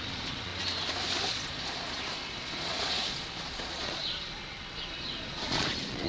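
Footsteps crunching on a path covered in a layer of small hailstones, a step about every second, with a sharp click just after the start.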